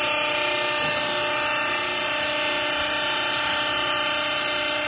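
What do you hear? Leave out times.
Vertical hydraulic clothing baler's electric motor and hydraulic pump running with a steady hum.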